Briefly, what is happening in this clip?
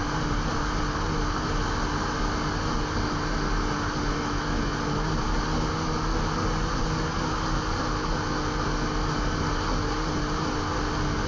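Yamaha SRViper XTX snowmobile's three-cylinder four-stroke engine running at a steady cruising speed, its pitch holding level throughout.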